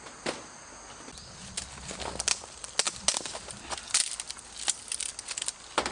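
Dry sticks being snapped and laid into a stainless steel folding fire pit: a run of irregular sharp snaps and clatters, most of them in the second half.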